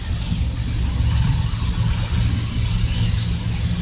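Steady background hiss with a faint low hum, room tone with no distinct events.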